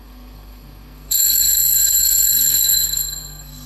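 Altar bell rung once at the elevation of the consecrated chalice: a sudden bright, high ring about a second in, held for about two seconds and then fading away.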